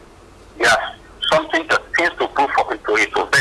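Speech only: after about a second of pause, a phone-in caller's male voice talks rapidly.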